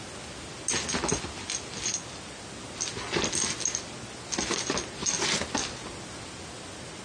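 Light metallic jingling in three short bursts as a Chihuahua shakes and tosses a fluffy toy.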